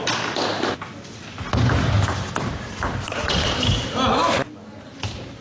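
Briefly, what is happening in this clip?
Celluloid-type table tennis ball clicking back and forth between rubber-faced bats and the table in quick rallies, with brief pauses between points.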